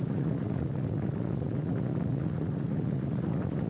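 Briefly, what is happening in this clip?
A steady low rumble that holds an even level throughout, with no separate blasts, breaks or changes in pitch.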